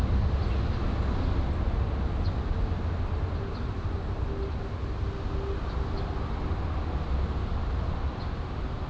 Next to the highway, sound of the birds, Traffic sound